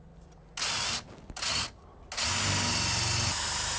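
Cordless drill boring a hole up through a thermally modified wood soffit board, overhead. Two short bursts starting about a second in, then a steady run from a little past halfway.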